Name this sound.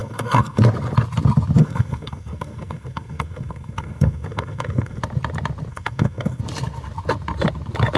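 cordless drill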